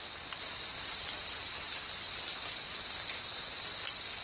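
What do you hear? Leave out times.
Steady, high-pitched insect chorus buzzing without a break in forest undergrowth.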